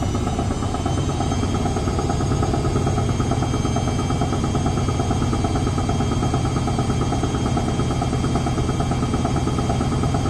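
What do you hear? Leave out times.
Edesa front-loading washing machine spinning.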